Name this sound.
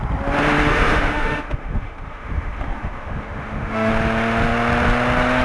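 car engine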